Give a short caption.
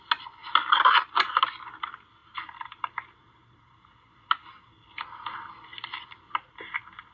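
Two white-tailed bucks jostling at a feeder trough.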